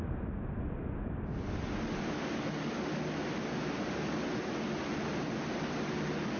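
LCAC hovercraft's gas turbines and lift fans running, a steady loud rushing noise. About one and a half seconds in it turns thinner and hissier, with less low rumble.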